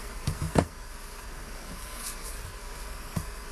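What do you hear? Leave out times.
Sealed cardboard boxes of trading cards handled and knocked on a table: a few scattered knocks and taps.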